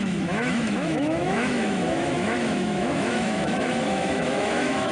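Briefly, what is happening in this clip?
Several sport motorcycle engines revving on a race start grid, their throttles blipped up and down over and over.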